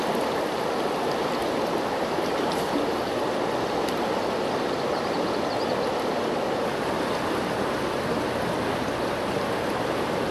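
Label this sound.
river water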